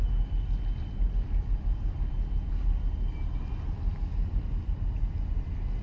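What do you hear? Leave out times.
Wind buffeting the microphone: a steady low rumble that flutters rapidly in loudness, with a faint thin high tone running underneath.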